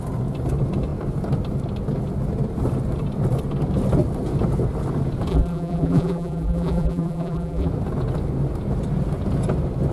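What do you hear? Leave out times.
Jeep Wrangler JK heard from inside the cabin while driving slowly along a rough dirt forest track: a steady engine and tyre drone with frequent small knocks and rattles from the bumpy road.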